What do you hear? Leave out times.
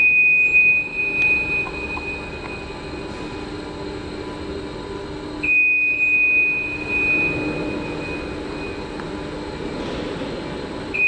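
Motorised mobile pallet-racking carriages running along their floor rails with a steady low hum.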